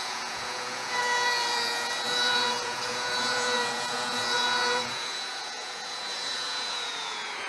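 Trim router with a 1/4-inch roundover bit running at full speed, louder for about four seconds while the bit cuts a roundover along the edge of white PVC foam board. Near the end it is switched off and its whine falls as the motor spins down.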